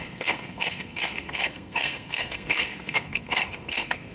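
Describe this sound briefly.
Hand-twisted pepper mill grinding black pepper.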